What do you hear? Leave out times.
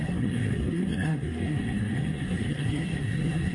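KTM 950 Adventure S's 942 cc V-twin engine running at a steady cruise on a gravel track. Its note holds steady for long stretches and shifts slightly a few times, under a constant rough rumble.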